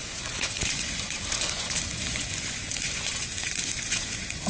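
Dry grass and brush burning, with irregular crackles and pops over a steady hiss; the sound cuts off abruptly near the end.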